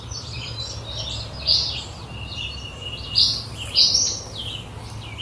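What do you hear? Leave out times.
Several wild birds singing and calling in a morning chorus.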